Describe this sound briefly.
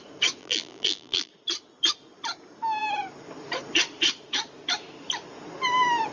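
Baby macaque crying.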